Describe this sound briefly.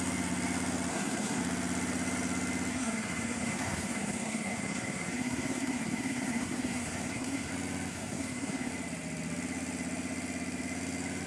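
Can-Am Outlander 650 Max quad's V-twin engine running steadily at low speed as the quad is driven slowly around on snow, the engine note fading gradually.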